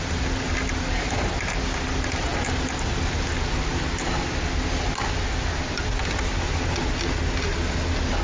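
Ratchet and socket clicking in short, irregular bursts while undoing bolts, with one sharper metallic click about five seconds in.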